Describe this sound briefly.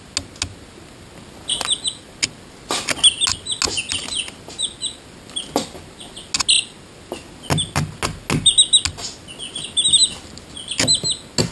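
Barred Rock and Ameraucana chicks peeping in quick runs of short, high chirps, over many sharp, irregular taps of beaks pecking at the camera, with a few heavier bumps.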